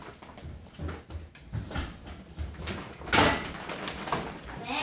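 Puppies playing rough on a hardwood floor: scattered knocks and scuffles of paws and bodies, with one loud sharp knock about three seconds in. A short whine near the end.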